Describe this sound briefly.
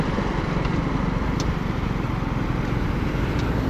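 Motorcycle engine running steadily while riding, with wind rumble on the microphone.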